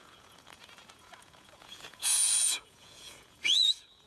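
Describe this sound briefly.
Sheep and goats of a grazing flock bleating.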